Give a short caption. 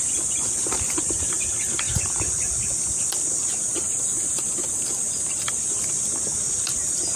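A person eating crispy deep-fried pork leg with bare hands, chewing and smacking, with scattered sharp crunches and clicks. Under it runs a steady high-pitched insect drone.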